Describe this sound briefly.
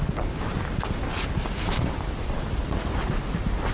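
Near quiet, with faint scattered rustles and soft clicks close to the microphone: movement and handling noise.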